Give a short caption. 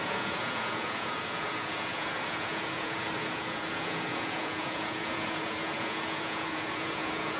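Large log band saw ripping through a big log on its carriage: a steady cutting noise with a constant hum.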